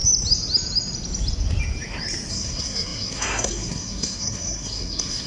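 Small birds chirping rapidly and continuously in high, quick notes, with one longer falling call about three and a half seconds in. A low rumble underlies the first two seconds.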